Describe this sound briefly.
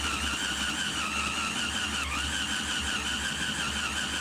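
PRIMERO DDR-70AZA cordless drill-driver running a 40 mm Forstner bit into wood with a steady motor whine.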